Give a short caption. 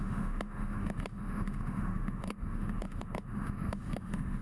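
Mountain bike being ridden in the rain, heard from a camera mounted on the bike: steady tyre and wind noise with many short clicks and knocks as the bike jolts along.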